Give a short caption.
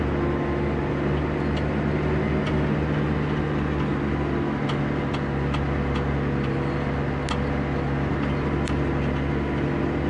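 Tractor engine running steadily as the tractor drives across a field.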